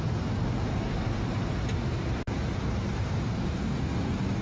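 Steady road noise of vehicle engines and passing traffic, with a low engine hum underneath, cut by a momentary dropout about two and a half seconds in.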